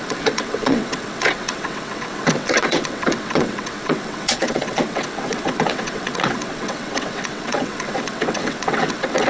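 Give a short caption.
A screwdriver working the recessed screws out of a plastic calculator case: irregular small clicks, ticks and scrapes of the bit in the screw heads and of the case being handled, with a few sharper knocks.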